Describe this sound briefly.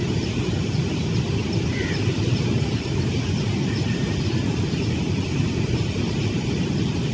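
Steady low rumbling outdoor background noise, even throughout, with no distinct events.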